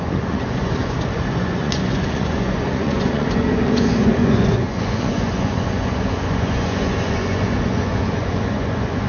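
Car engine idling, heard from inside the cabin as a steady low hum. It rises for a second or so about three and a half seconds in as the car rolls forward, then drops back abruptly. Two faint clicks come at about one and a half and three and a half seconds in.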